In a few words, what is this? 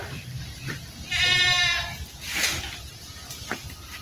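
animal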